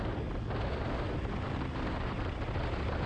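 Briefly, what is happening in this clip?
KTM Duke 125's single-cylinder four-stroke engine running under way, heard with heavy wind noise.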